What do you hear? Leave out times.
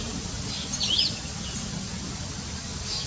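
Outdoor ambience of small birds chirping, many short, quick high chirps scattered throughout, over a steady low rumble and a steady high whine. A few dull low thumps.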